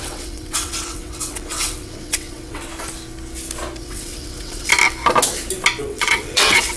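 Metal clicks and scrapes from a screwdriver turning the terminal screws of a light switch mounted on a metal electrical box, with the box being handled. The clicks come thicker about four and a half to six and a half seconds in, over a steady background hum.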